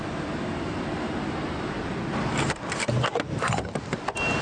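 Steady road traffic going by, then a run of clicks, clunks and scrapes as a petrol pump nozzle is handled and pushed into a car's filler neck, with a short high beep near the end.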